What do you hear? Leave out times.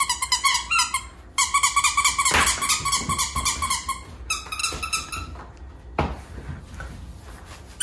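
Squeaky dog toys being chewed by a dachshund puppy: repeated bursts of high, rapidly pulsing squeaks.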